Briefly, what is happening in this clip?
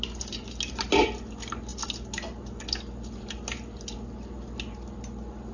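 Thick tomato spaghetti sauce pouring from an upturned glass jar into a stainless steel pot.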